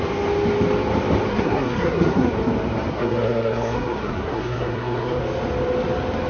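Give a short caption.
Electric commuter train accelerating: the traction motors' whine rises slowly and steadily in pitch over a steady low running rumble, heard from aboard the train.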